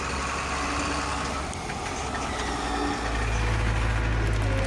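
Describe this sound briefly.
Pellets pouring from a model silo chute into a plastic toy trailer: a steady hiss over a low hum.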